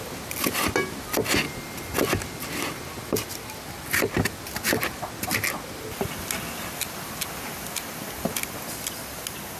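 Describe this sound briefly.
Large kitchen knife chopping a red bell pepper on a wooden cutting board.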